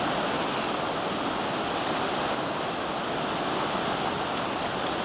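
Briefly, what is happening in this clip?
The West River in flood after hours of heavy rain, its high, fast brown water rushing steadily.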